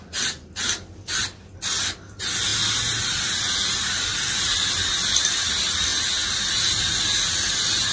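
Aerosol can of automotive spray paint hissing: a run of short bursts, about three a second, then from about two and a half seconds in one steady, unbroken spray.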